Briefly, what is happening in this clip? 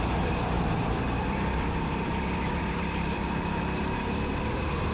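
Go-kart running at speed on a track.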